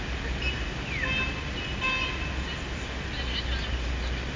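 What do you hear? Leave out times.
Downtown street ambience: a low, steady rumble of traffic.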